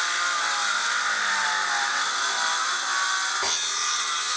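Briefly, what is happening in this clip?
Cordless circular saw running and cutting through a timber board, its motor whine shifting in pitch as the blade loads in the wood.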